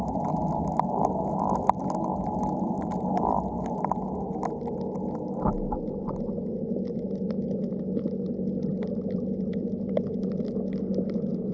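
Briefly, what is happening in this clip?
Underwater ambience picked up by a submerged camera: a muffled low rumble with a steady hum, and faint crackling ticks above it.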